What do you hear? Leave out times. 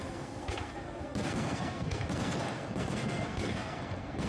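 Fireworks display.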